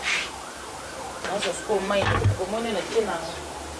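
A metal pot lid set down onto an aluminium cooking pot, a single knock about two seconds in, over a voice with gliding pitch.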